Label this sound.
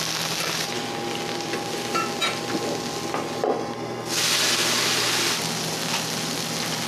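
griddle sizzle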